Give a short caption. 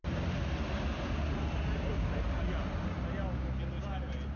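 Road traffic: vehicle engines running and a car driving past, with indistinct voices in the background.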